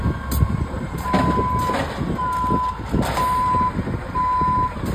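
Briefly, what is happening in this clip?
Natural-gas side-loader garbage truck running, its engine rumbling under scattered metal clanks.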